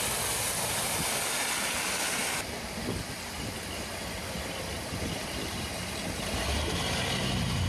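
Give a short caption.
Mercedes GLA wading through a flooded ford, water splashing and hissing around its wheels.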